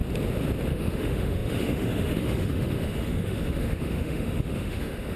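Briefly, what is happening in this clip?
Downhill mountain bike run on a 2010 Cove Shocker, heard from a helmet-mounted camera: tyres on loose dirt and rock, with the bike clattering over bumps.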